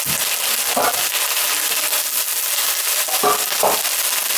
Rodenkirchen, Köln, Deutschland - cologne, rodenkirchen, simple, cooking
Inside the simple company kitchen. The sound of a gas stove ignition followed by the sound of hot oil and mashed vegetable ingreedients.
soundmap nrw - social ambiences and topographic field recordings
Cologne, Germany